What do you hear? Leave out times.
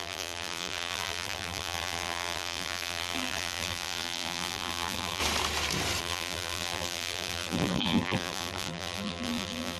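Thin plastic shopping bag with a kitten inside it, rustling and crinkling.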